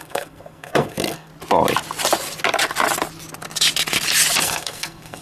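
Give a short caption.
Paper leaflets rustling and crinkling as they are pulled out of a cardboard box and unfolded.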